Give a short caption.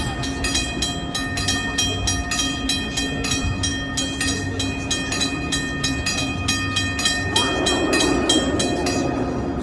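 Railroad grade-crossing bell ringing continuously with rapid, even strikes, the crossing's warning that a train is passing.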